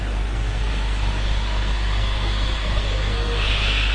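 Steady background hiss with a low electrical hum from the recording microphone, with no distinct events: room tone.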